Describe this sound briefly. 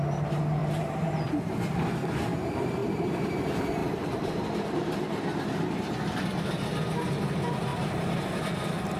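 Heritage electric streetcar running on its rails: a steady rumble of wheels and running gear with a faint high whine.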